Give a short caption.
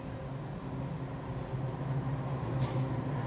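A large vehicle passing close by.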